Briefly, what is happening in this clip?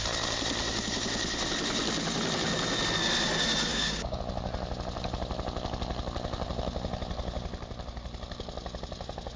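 Two-blade military utility helicopter's rotor and turbine running steadily in flight.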